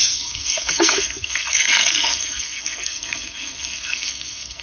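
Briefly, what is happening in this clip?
Water thrown from a bucket splashing onto an elephant's hide, in several bursts.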